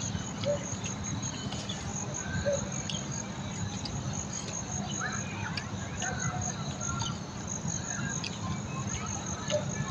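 Crickets chirping faintly: a high, steady trill of evenly repeating pulses.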